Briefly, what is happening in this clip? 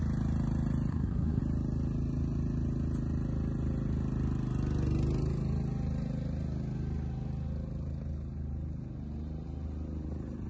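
Toro Wheel Horse ride-on mower's engine running steadily as it is driven around, fading somewhat as the mower moves off and growing louder again as it comes back.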